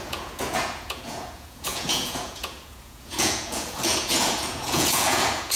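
Hand tools clattering and drawers of a metal tool chest being opened and shut while someone rummages for a tool: an irregular run of knocks and rattles, loudest about five seconds in.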